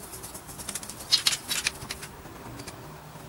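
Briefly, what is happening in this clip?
A brush scrubbing a bicycle frame with white spirit: a few short spells of scratchy rubbing with gaps between.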